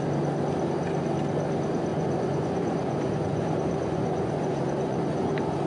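Steady mechanical hum of a rolled-ice-cream machine's refrigeration compressor running under the cold plate, with a few faint clicks of metal tongs. The sound cuts out suddenly just before the end.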